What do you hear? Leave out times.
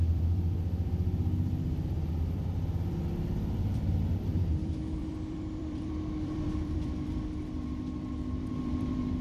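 Onboard sound of an ADL Trident 2 / Enviro 400 double-decker bus on the move.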